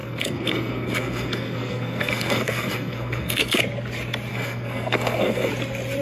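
Wooden beehive parts knocked and scraped as the hive is opened by hand, with scattered sharp knocks, the loudest a pair about three and a half seconds in, over a steady low hum.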